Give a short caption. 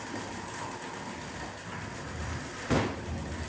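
Sectional garage door rolling open on its tracks.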